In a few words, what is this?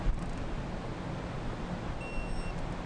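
workshop noise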